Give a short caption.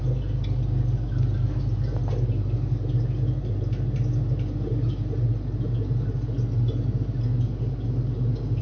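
Steady low hum of aquarium air pumps, with water dripping and trickling in the tanks.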